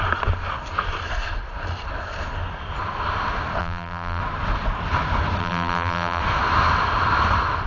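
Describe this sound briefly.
Wind buffeting an action camera's microphone during a downhill ski run, over the steady hiss of skis sliding on packed snow.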